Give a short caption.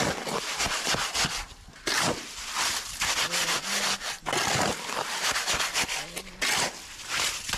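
A steel shovel scraping along hard ground as it turns a wet sand-and-cement mortar mix by hand.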